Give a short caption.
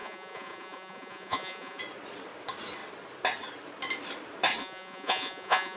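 Metal spoon scraping and knocking against a stainless-steel serving bowl as rice is scooped out of it.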